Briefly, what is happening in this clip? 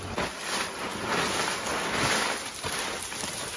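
A heavy rug being spread and tugged straight on a packed-dirt floor.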